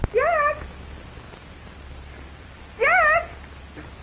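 A cat meowing twice, about three seconds apart. Each call is short, rising and then wavering. A sharp click comes just before the first meow, over a steady low hum.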